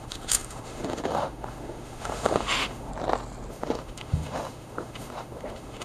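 Close-miked chewing of a crispy fried egg roll: irregular crunches and mouth clicks.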